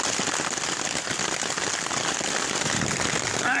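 Heavy rain pattering steadily and densely on a tarp shelter, a thick hiss of close drop ticks. A man's voice starts near the end.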